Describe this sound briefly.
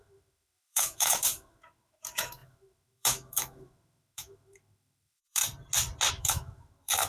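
Stick arc welder crackling in short, irregular bursts as tack welds are laid one spot at a time on the chipped teeth of a power-window regulator's steel sector gear.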